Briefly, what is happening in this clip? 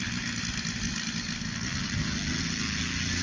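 Rascal model airplane's engine running as the plane taxis on grass with its propeller turning.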